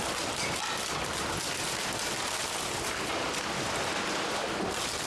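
Low-speed crushing roller shredder breaking up bulky waste, a continuous dense crackling and crunching of plastic, paper and other refuse being torn and crushed.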